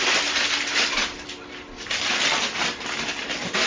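Crinkling and rustling of plastic food packaging as groceries are handled and unpacked, with a sharp knock near the end.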